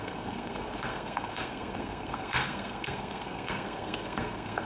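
Playing cards being dealt and laid down on a felt table: a string of short, sharp card snaps and taps at irregular intervals, the loudest about two and a half seconds in.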